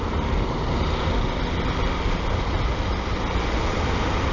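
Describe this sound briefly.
Motorcycle being ridden through city traffic, heard from the rider's seat: the bike's engine running with a steady rush of road and wind noise and passing traffic.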